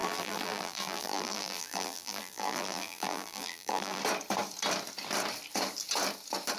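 A perforated metal ladle scraping and clanking against a metal kadai while stirring peanuts and roasted gram (pottukadalai) frying in a little oil, making a quick, irregular clatter of knocks.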